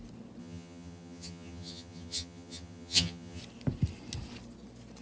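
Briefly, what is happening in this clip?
Swiss Army knife scissors snipping through nylon paracord ends: a few sharp snips with quiet handling between.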